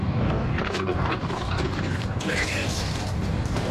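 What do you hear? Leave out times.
A torque converter is pulled off a Ford 10R80 automatic transmission's input shaft, and transmission fluid runs and splashes out of the bellhousing over a steady noisy background. There are a few scattered clicks of metal on metal.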